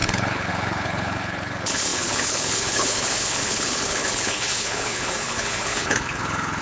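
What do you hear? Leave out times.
Gas-engine pressure washer started up.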